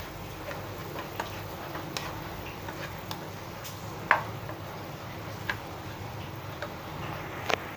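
Plastic rice paddle knocking and scraping against a nonstick frying pan as fried rice is stirred: scattered irregular clicks over a steady hiss from the pan, the loudest a quick double knock near the end.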